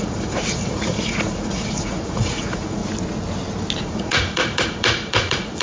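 Spatula stirring flour into cake batter in a mixing bowl: soft scraping strokes, then, about four seconds in, a quick run of sharp knocks, about four a second, as the spatula strikes the bowl.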